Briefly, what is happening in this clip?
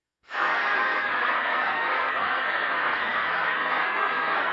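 CB radio receiver static on channel 28.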